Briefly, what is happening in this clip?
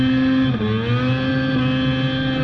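Snowmobile engine under way in deep snow, revving up and down with the throttle.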